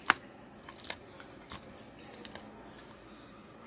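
A handful of sharp clicks and taps as a small circuit board is handled and set down on a workbench. The loudest comes about a third of a second in and a second one about a second in, with fainter ones after.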